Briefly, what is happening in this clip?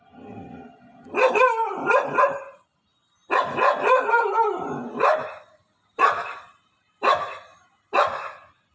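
Dogs barking and yelping in bursts at monkeys.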